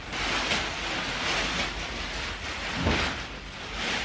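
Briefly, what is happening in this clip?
Clear plastic wrapping on a new mattress crinkling and rustling as it is cut and pulled about.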